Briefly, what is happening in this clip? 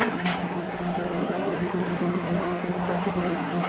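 A steady background hum with a constant low drone and hiss.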